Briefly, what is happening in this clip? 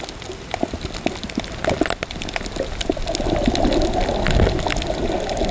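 Muffled underwater sound of water sloshing and gurgling against an action camera's waterproof housing, with many scattered sharp clicks and knocks.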